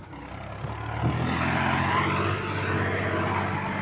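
Tractor's diesel engine running under load, pulling a trailer heaped with sand through loose sand. It grows louder about one and a half seconds in, then holds a steady note.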